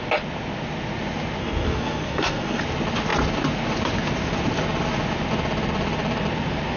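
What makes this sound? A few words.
vehicle interior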